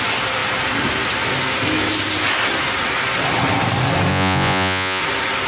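Vertical form-fill-seal pouch packing machine running with steady mechanical noise, and a short hiss of air about two seconds in.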